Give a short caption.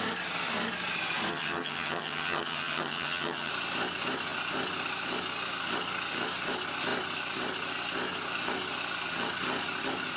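Scania R620's 16-litre V8 diesel engine running steadily, its firing pulses even.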